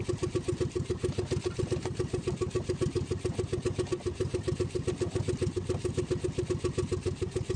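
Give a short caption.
Outrigger fishing boat's engine idling with a fast, even chugging.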